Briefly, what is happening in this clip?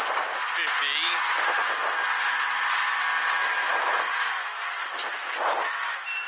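Rally car engine running at speed on a gravel stage, heard from inside the cabin, with road and gravel noise throughout.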